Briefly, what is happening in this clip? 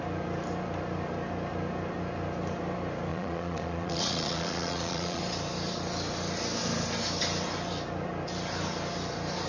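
Electric motor of a homemade conveyor drum sander running with a steady hum.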